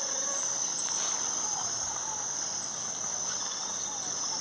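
Steady, high-pitched chorus of insects, with a few faint short bird chirps.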